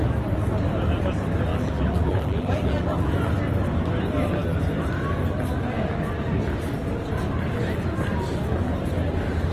Istanbul Soundscape, Sunday 13:05 Galata Tower
Istanbul ambient soundscape on a Sunday afternoon at the Galata Tower plaza, binaural recording